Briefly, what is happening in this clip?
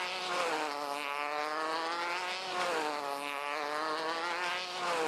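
A-class flash steam tethered model hydroplane running flat out.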